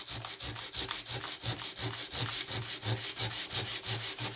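Worn 100-grit sandpaper rubbed by hand over the aluminum bell housing of a 1982 Royal Model 880 upright vacuum, in rapid, even back-and-forth strokes, sanding out deep scratches in the soft metal.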